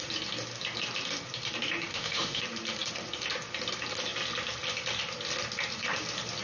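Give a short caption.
Chopped onion and whole spices sizzling in hot oil in an aluminium pressure cooker, a steady hiss with many small crackles and pops.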